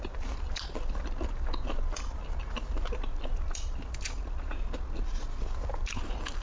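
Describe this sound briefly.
A person chewing food close to a lapel microphone, with irregular crisp clicks and crackles of the bites, over a steady low hum.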